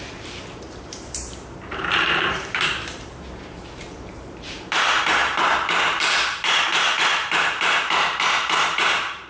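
Hammer blows driving a steering knuckle onto the bottom of a front strut: a few scattered knocks, then from about halfway through a steady run of sharp metal strikes, about three a second.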